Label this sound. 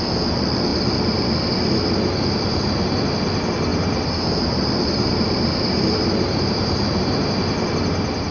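cricket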